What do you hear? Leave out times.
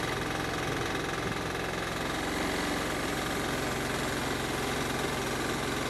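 The engine of a homemade bandsaw mill running steadily as the saw head moves along and cuts through a log.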